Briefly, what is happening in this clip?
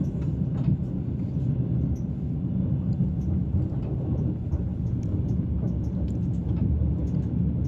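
Steady low rumble of a moving train heard from inside the carriage, with a few faint ticks.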